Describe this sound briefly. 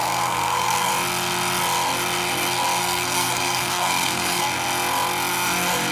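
Milling machine running steadily.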